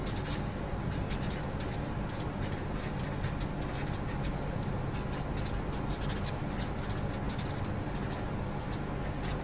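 Marker pen writing words on paper, heard as faint runs of short pen strokes with brief pauses between them. A steady low hum sits underneath.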